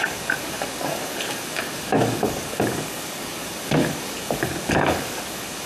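Gloved hands moving bushings from the stock shifter onto a Cobb short shifter: a handful of faint clicks and scuffs of small metal and rubber parts, spaced about a second apart, the loudest near the end.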